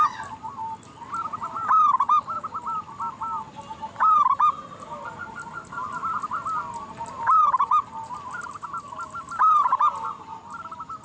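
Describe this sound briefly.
Zebra dove (perkutut) cooing.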